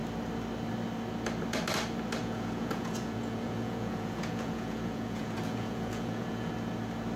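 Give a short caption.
Steady mechanical hum of a running appliance, with a few scattered clicks and knocks.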